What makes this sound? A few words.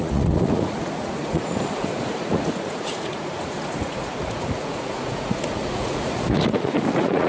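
wind noise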